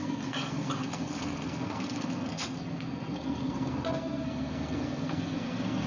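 A steady low mechanical hum like an idling engine, with a few light clicks and knocks over it.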